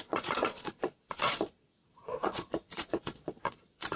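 Knife chopping small fresh chillies on a wooden cutting board: quick runs of sharp taps, with a short pause about one and a half seconds in.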